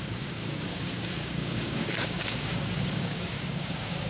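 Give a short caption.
Steady low rumble of wind on the microphone, with a few short crackles of dry leaf litter scattered through it.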